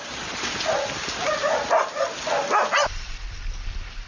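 Several dogs whining in short, repeated calls over a steady hiss. About three seconds in the dogs give way to a strong, low rumble of typhoon wind buffeting the microphone.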